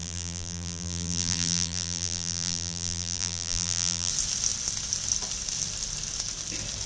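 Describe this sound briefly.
Sabudana vadas sizzling in hot ghee in a grill pan as they are shallow-fried.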